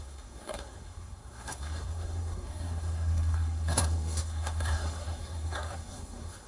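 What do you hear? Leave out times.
Chainsaw recoil starter's coiled steel spring being wound by hand back into the starter housing: quiet, irregular small scrapes, rubs and clicks as the coils are pressed down.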